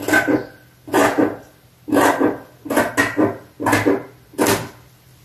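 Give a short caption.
Scissors snipping through cotton fabric to trim a crooked edge straight.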